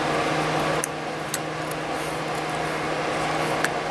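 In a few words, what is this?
machine hum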